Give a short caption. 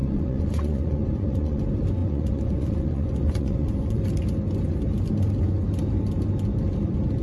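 Jet airliner's turbofan engines at takeoff thrust during the takeoff roll, heard from inside the cabin: a loud, steady deep rumble.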